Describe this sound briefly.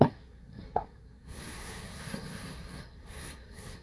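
Hairspray sprayed onto the hair.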